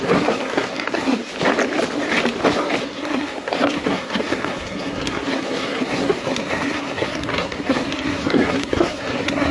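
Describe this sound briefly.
Mountain bike ridden slowly up a rocky dirt trail: tyres crunching over gravel and stones and the bike rattling in a continuous run of small clicks and knocks, with the rider breathing hard on the climb.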